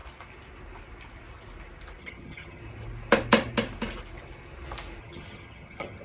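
Fish and tomato soup simmering in a stainless steel pot while a ladle stirs it, a faint steady bubbling. About halfway through comes a quick run of three or four knocks of the ladle against the pot.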